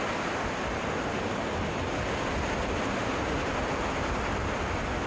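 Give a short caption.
Waves breaking and washing onto a freshwater lake beach: a steady rush that swells and eases.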